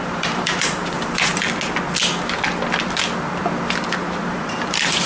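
Foil butter wrapper crinkling as a block of butter is cut into cubes with a kitchen knife: a scatter of short, sharp crackles, with a last cluster near the end.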